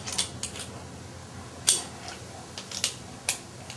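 Scattered sharp clicks and clinks of a compression gauge's hose and metal fitting being handled at a string trimmer's spark-plug hole, the loudest click about two seconds in.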